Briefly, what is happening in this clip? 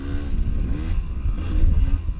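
Dirt bike engine revving up and down over and over as it is ridden hard off-road, pitch climbing and dropping with each burst of throttle and shift. Heavy wind rumble on the microphone, with knocks and rattles as the bike bounces over the trail.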